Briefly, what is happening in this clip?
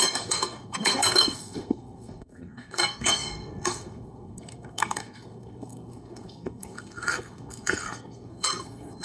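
Eating at a plate: irregular sharp clinks and scrapes of cutlery on dishes, with chewing close to the microphone.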